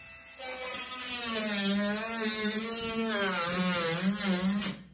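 Small handheld power tool running with its cutting head pressed into a model railway layout. It is steady at first and gets louder about half a second in, its motor pitch wavering under load with a hiss of cutting, then stops shortly before the end.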